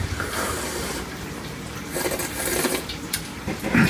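Two people sipping and slurping hot coffee from mugs, the loudest slurp about two seconds in, with a few soft clicks near the end.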